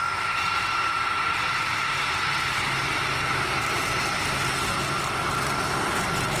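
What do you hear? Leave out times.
The four CFM F108 turbofans of a Boeing KC-135R tanker running at taxi power as it rolls slowly past: a steady whine with a clear high tone over a broad rush of engine noise.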